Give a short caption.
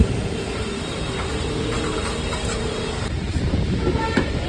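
Street traffic rumbling.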